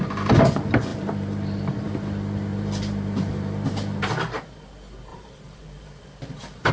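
A kitchen cupboard door knocks shut about half a second in, followed by a second lighter knock and a few small clicks. Under them a kitchen appliance hums steadily and low until it cuts off after about four and a half seconds.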